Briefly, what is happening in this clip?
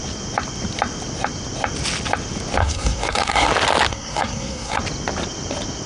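A steady chorus of night insects.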